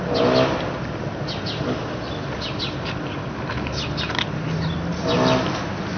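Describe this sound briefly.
Hungry stray cat eating dry kibble from a plastic tub.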